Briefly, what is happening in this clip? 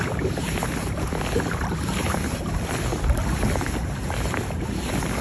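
Water splashing and lapping along the hull of a pedal-driven Hobie Outback kayak under way on choppy water, with wind rumbling on the microphone.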